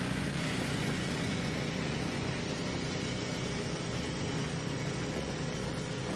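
A small engine running steadily: an even, unchanging drone with a faint steady tone above it.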